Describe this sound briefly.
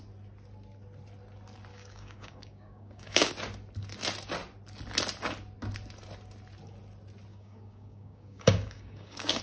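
Crinkling and crackling of plastic piping bags and slime being handled.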